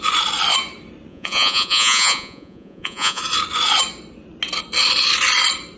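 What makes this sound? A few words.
sharpening stone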